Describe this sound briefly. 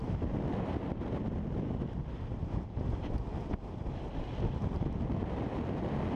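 Loud, steady wind buffeting the microphone of a snowboarder's point-of-view camera during a fast downhill run, mixed with the hiss of the snowboard sliding and carving over snow.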